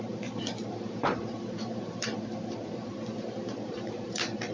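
A steady low hum with a few scattered sharp clicks, the clearest one about one and a half seconds in and another near the end.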